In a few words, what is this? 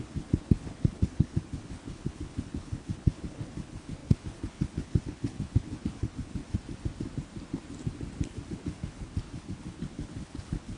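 footsteps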